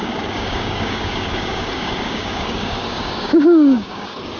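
A man's short vocal exclamation, an 'ooh' that jumps up in pitch and then falls, about three and a half seconds in, over a steady background hiss.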